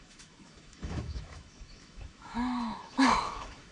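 A person's short wordless reactions to chili-hot food: a brief voiced 'mm' at the start, a falling 'ooh' around two and a half seconds in, then a loud breathy exclamation just after it.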